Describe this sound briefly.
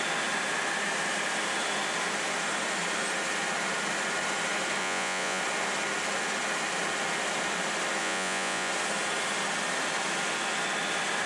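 Belt grinder running with a steady, even hiss as a hardened steel chef's knife blade is held to the abrasive belt to grind its bevels, slowly and lightly so as not to overheat the hardened steel.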